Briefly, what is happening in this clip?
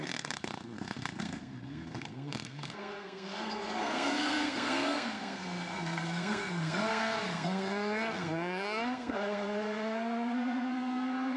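Several rally cars in turn driven flat out on a gravel stage, among them an old Volvo saloon and a Mitsubishi Lancer Evolution. Engines rev high and drop through gear changes over a hiss of tyres on gravel.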